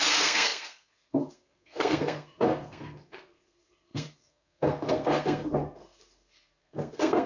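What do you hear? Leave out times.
Irregular rustling, knocks and clatter of food packaging and clear plastic fridge containers being handled and set into the fridge, in short bursts with brief pauses between them.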